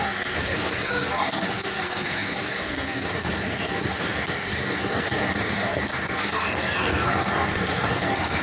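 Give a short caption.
Marinated chicken tikka boti on bamboo skewers sizzling over an open gas burner flame, with a steady hiss.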